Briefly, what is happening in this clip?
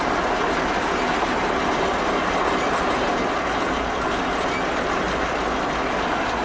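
Fortschritt E 514 combine harvester running steadily with its header engaged, heard from inside the cab: a constant mechanical clatter of the engine and the turning header auger and reel. The header is being run to check a newly fitted bearing that sits unevenly on its bushing.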